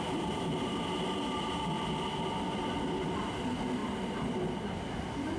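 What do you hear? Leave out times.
JR West 225 series electric train accelerating away from the platform.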